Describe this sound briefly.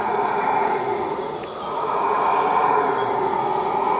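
A chorus of howler monkeys howling in long swelling and fading waves, over a steady high buzz of insects.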